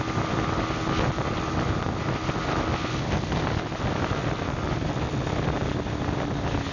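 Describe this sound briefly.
Yamaha MT-125's single-cylinder four-stroke engine running under way.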